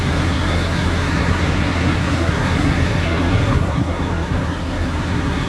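A vehicle engine idling steadily with a low hum, with a short knock a little under four seconds in.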